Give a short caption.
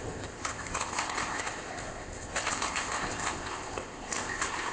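Badminton rackets striking shuttlecocks, a rapid, irregular series of sharp hits from a drill and the neighbouring courts, with voices in the background.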